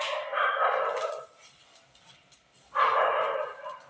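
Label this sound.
dog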